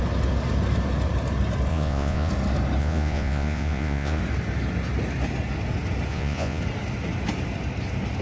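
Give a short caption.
Diesel-electric locomotive running under power as it pulls a passenger train out, with the rumble of coaches rolling past.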